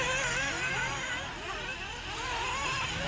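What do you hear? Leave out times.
Several 1/8-scale nitro RC buggy engines racing at once, high-pitched and buzzing, their pitches overlapping and constantly rising and falling as they rev up and back off through the corners.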